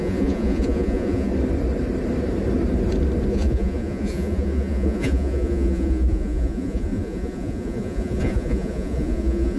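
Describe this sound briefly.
Car driving along a road, heard from inside the cabin: a steady low rumble of engine and tyres with a steady engine hum.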